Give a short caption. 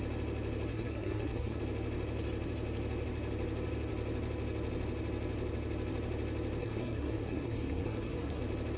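John Deere tractor engine idling steadily.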